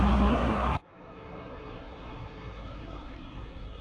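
Wind buffeting the microphone of a bicycle-mounted camera while riding, loud and rumbling, cutting off abruptly about a second in. After that, a quieter steady hum of a car engine and traffic just ahead.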